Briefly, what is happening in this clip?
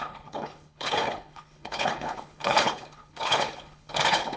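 Turning tool cutting an axe-hewn wooden bowl blank on a foot-powered pole lathe.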